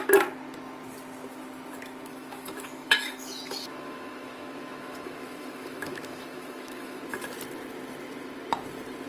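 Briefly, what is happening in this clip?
Wooden spoon stirring a milk and chocolate mixture in a stainless steel saucepan, with a few sharp knocks of the spoon against the pan.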